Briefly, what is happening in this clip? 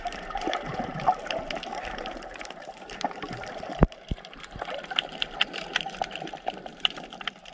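Underwater sound recorded by a camera below the surface on a coral reef: a steady muffled wash of moving water with a dense, fine crackling, and a few dull thumps.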